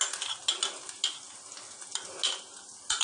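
A metal spoon clinking and scraping against a small glass cup as cooked white rice is spooned and pressed into it to mould a portion: a series of separate light clinks at irregular intervals.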